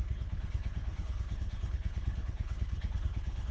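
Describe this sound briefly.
Royal Enfield Himalayan's single-cylinder engine idling steadily with an even low beat, in gear on the center stand so the rear wheel and chain turn without load.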